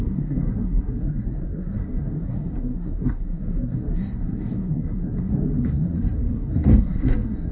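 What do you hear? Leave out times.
Steady low rumble of a car's engine and road noise heard inside the cabin while driving.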